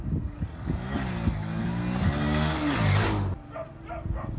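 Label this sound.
motorcycle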